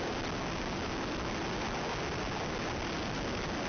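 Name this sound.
wind noise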